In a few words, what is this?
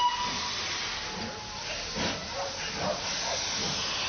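steam locomotive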